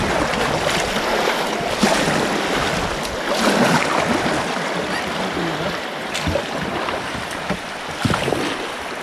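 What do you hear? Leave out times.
River whitewater rushing around a kayak on a rapid, with occasional paddle splashes.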